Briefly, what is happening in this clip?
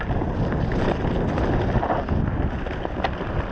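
Mountain bike riding a rough dirt trail: tyres rumbling over dirt, leaves and stones, with knocks and rattles from the bike.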